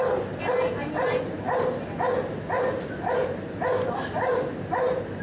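A dog barking over and over in a steady, even rhythm of about two barks a second.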